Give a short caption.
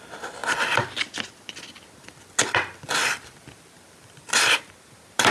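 Kitchen knife slicing carrots on a cutting board.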